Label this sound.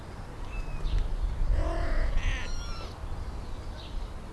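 animal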